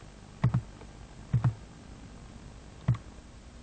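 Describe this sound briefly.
Computer mouse button clicks.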